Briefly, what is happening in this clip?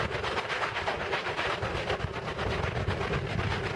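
Grand Canyon Railway's 2-8-2 steam locomotive 4960 heard from the car right behind it: the engine's exhaust chuffing under the running clatter of the wheels on the rails.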